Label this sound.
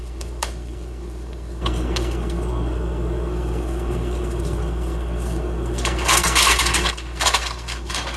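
aluminium foil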